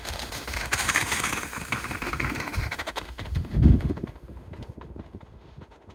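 Mountain bike being ridden over a rough, rocky trail: tyre rolling noise with rattling and sharp clicks from the bike, and one heavy thump just before four seconds in as a wheel hits the ground or a rock.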